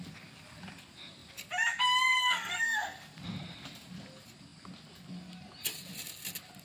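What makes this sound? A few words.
rooster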